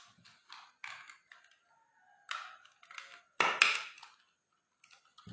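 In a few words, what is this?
toy blocks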